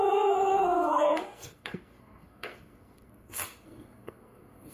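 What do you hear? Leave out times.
Basenji–whippet mix dog yodelling, the breed's barkless 'baroo': a short high call.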